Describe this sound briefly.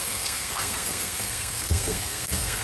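Hot cooking oil crackling and spattering faintly in a frying pan, with a few soft knocks.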